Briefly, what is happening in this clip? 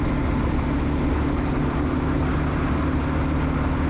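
Motorcycle engine running at road speed.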